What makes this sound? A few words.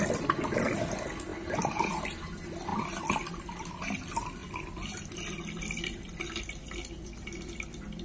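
sink drain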